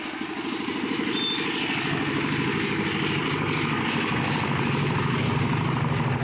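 An engine running steadily, getting a little louder about one and a half seconds in.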